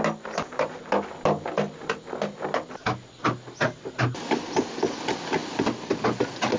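Pickaxe blows chopping into a packed clay-earth wall, about three strikes a second, each a short thud with crumbling soil. A faint steady hiss runs under the strikes from about halfway.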